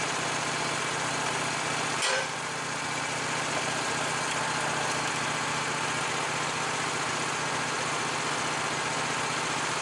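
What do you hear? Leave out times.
Wood-Mizer LT15 band sawmill finishing a cut through white oak.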